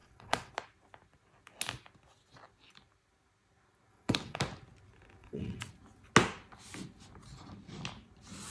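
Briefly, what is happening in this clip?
Scattered handling noises of a small plastic device and its cables: clicks as a connector is plugged in, knocks and rubs as the unit and cords are moved and set down on a table.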